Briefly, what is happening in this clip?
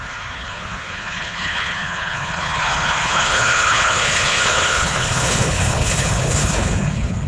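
Jet engines of an Airbus A320-family airliner running at high power as it moves at speed along the runway.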